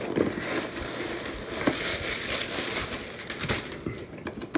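Green KnitCrate cardboard box being opened by hand: flaps and packaging rustling and scraping, with a few sharp taps.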